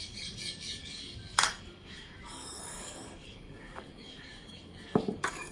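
A plastic mixing bowl and small serving bowls handled on a countertop: a sharp knock about one and a half seconds in and a few more near the end. In between comes a soft hiss of flour being tipped into the bowl.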